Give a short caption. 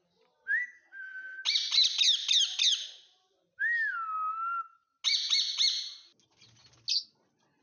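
Pet parrots, lovebirds and cockatiels, calling.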